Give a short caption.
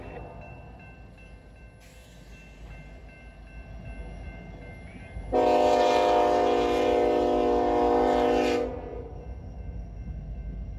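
Union Pacific freight locomotive's air horn sounding the grade-crossing signal.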